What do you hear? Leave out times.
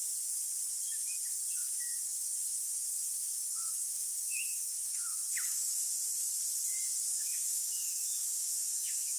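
A steady, high-pitched chorus of insects.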